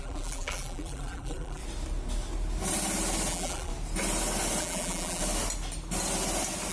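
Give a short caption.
A metal spoon clinking and scraping against a plate during eating, with many short sharp clicks over a steady low hum.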